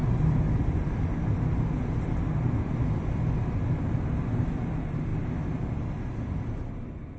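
Car driving through a road tunnel, heard from inside the cabin: a steady low rumble of tyre and engine noise that fades out near the end.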